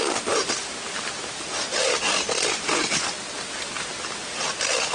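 Small hand saw cutting through a branch of firewood, a few rasping strokes in short bouts with pauses between.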